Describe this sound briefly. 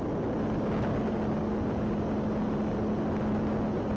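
RC model airplane's motor and propeller heard from a phone riding on the aircraft, with heavy wind rush over the microphone.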